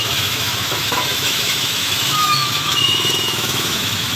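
Close street traffic: motorcycle and tricycle engines running as vehicles pass, giving a steady engine drone with a pulsing engine note in the middle.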